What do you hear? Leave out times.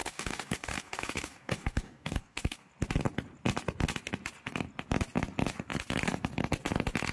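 A 10,000-wala string of firecrackers going off in a rapid, continuous chain of bangs, with a couple of brief lulls.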